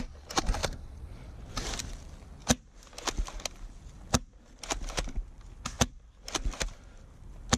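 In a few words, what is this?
airsoft gun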